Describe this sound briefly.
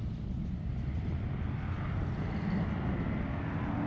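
Loud, steady exhaust rumble of custom show vehicles driving slowly past at low speed.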